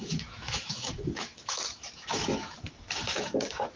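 A deck of tarot cards being handled and shuffled: faint, irregular clicks, snaps and rustles of the cards, several a second.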